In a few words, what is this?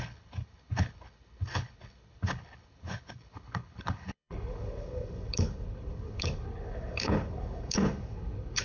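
slime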